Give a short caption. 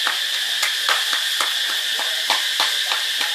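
Steady high buzzing hiss of an insect chorus.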